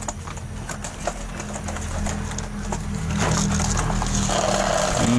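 Rapid, irregular clicking of domestic doves pecking at dried corn kernels, with a low steady hum rising in the second half.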